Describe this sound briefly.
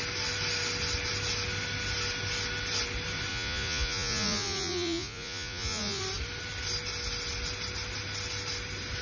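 High-speed dental handpiece running a bur that grinds the cusps of a plastic typodont molar: a steady high whine with gritty cutting noise.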